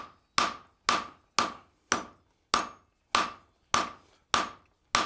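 Hand hammer striking a red-hot steel bar on the horn of an anvil, about ten blows at roughly two a second, each ringing briefly: drawing out the bar's end to make a hook.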